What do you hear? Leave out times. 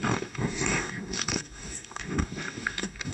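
A dog nibbling and snuffling through another dog's fur close to the microphone: rapid, irregular small teeth clicks and snuffles, with one louder snap late on.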